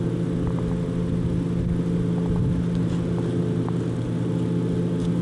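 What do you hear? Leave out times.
Steady low mechanical hum, like a motor running, with faint scattered clicks and crunches from a husky chewing through a raw whole chicken.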